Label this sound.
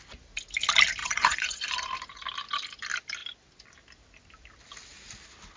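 liquid pouring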